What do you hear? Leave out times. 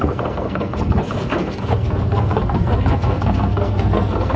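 An engine idling steadily.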